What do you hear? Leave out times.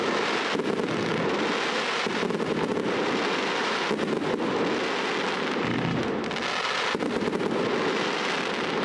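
A fireworks display going off in a dense barrage of bangs and crackling, one burst running into the next.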